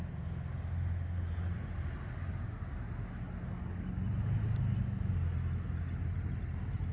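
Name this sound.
road traffic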